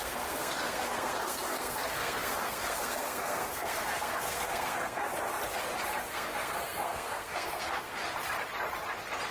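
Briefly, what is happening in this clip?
Loaded coal hopper wagons rolling past, their wheels clicking over the rail joints in a steady rapid rhythm.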